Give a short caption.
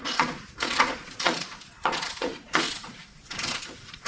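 Rusted steel dash frame clanking and scraping as it is worked loose and pulled on, still caught on its mounts: a run of irregular metal knocks and rattles.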